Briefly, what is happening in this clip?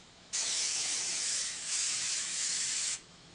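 Salon Line temporary hair-colour aerosol can spraying in three bursts.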